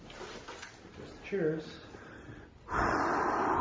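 A person's voice: a brief wordless vocal sound, then about three seconds in a louder, long breathy exhale or gasp lasting over a second.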